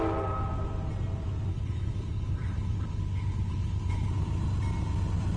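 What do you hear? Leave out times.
Norfolk Southern freight train's diesel locomotives approaching and passing close, their engines rumbling louder as they near.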